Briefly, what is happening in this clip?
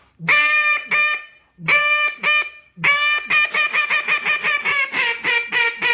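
Duck call blown in a competition-style calling routine.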